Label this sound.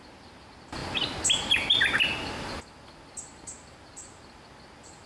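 bulbul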